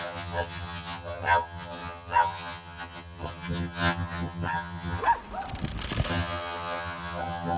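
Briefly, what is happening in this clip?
A dog whining in short, falling cries, several times over, while plastic food sacks rustle and crinkle with some knocks and thumps.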